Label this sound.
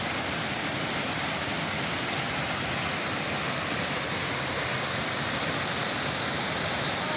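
waterfall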